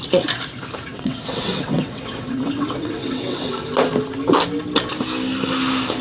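Wet sucking and smacking of a mouth working on a hard lollipop, with sharp wet clicks, the loudest about four seconds in. From about two and a half seconds in, a low wavering hum comes through the closed mouth.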